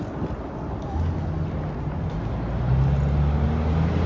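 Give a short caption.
A motor vehicle's engine running steadily with a low drone that grows a little louder.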